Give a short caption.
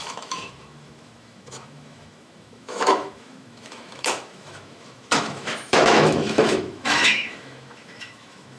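Handling noises on a workbench.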